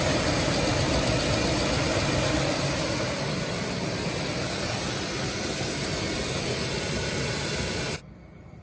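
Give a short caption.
Ford 5.4-litre V8 idling steadily with the newly replaced alternator fitted, heard close up in the open engine bay.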